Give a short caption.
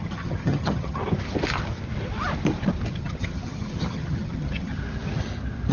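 Handling noise from a handheld camera carried on the move: clothing rustle and footsteps with a series of sharp knocks and clicks.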